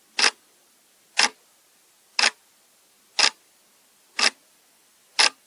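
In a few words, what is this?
ticking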